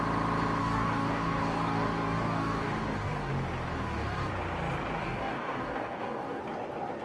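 Sawmill's power unit running steadily, then shut down about two and a half seconds in, its pitch sliding down as it winds down. A steady rushing noise carries on after it.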